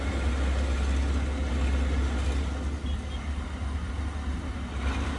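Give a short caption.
Heavy earthmoving machinery's diesel engine running under load, its pitch rising and falling slowly as it works.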